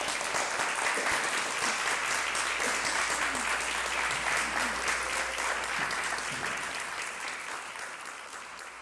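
Theatre audience applauding, a dense steady clapping that fades away toward the end.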